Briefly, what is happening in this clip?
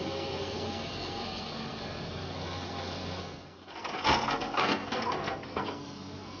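A JCB 370 crawler excavator's diesel engine running steadily while the machine works, with scraping and clicking of the bucket and tracks in earth.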